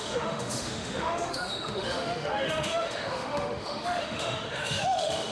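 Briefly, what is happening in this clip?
Basketball being dribbled and bounced on a hardwood gym floor, short sharp knocks scattered all through, under indistinct shouts and chatter from players and onlookers, echoing in a large gym.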